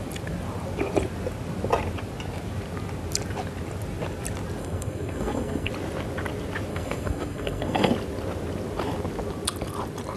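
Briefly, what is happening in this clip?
Close-up eating sounds: chewing and crunching on vegetables and rice.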